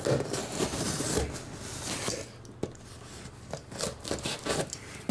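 A blade slitting the packing tape on a cardboard box, in short scraping strokes, with a sharp click about a quarter second in.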